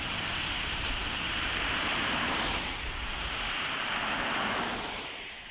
Sound effects > Vehicles
Car00060768CarMultiplePassing
Sound recording of cars driving on a road, with quick succession of multiple cars being heard one after the other. The recording was made on a rainy, winter day. The segment of the road the recording was made at was in an urban environment without crosswalks or streetlights. Recorded at Tampere, Hervanta. The recording was done using the Rode VideoMic.
drive, vehicle, automobile, rainy, car, field-recording